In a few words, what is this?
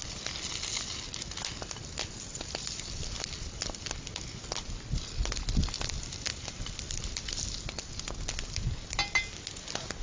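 frying pan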